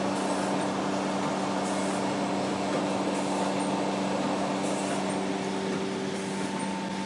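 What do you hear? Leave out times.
Rotary premade-pouch powder packing machine running.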